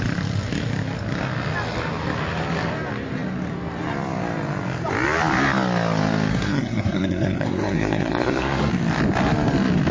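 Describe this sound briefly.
Small dirt bike's engine running and being revved up and down repeatedly while the bike stands still.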